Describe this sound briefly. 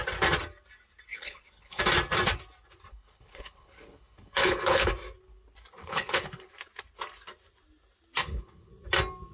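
Cooking gear handled on a carpeted car boot floor: a frying pan, portable electric hob and plastic food trays set down and knocked in a string of sharp clatters.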